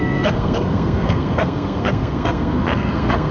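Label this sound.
bird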